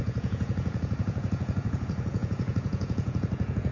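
A small engine idling steadily, with a low, even pulse of roughly ten beats a second.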